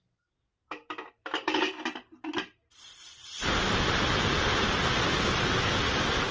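A few clinks and knocks as potatoes are slid from a china plate into an aluminium pressure cooker, then a loud steady hiss of steam from the cooker's weight valve, its whistle, starting about two and a half seconds in and lasting about three and a half seconds.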